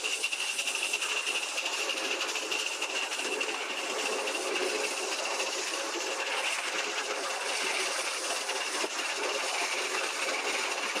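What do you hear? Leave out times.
3½-inch gauge live steam GWR County class model locomotive running, with a hiss of steam and a rattle of wheels on the track.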